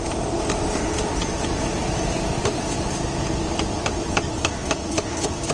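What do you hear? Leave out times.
Long kitchen knife rapidly chopping onions on a chopping block: a quick, uneven run of sharp knocks throughout, over a steady low rumble of background noise.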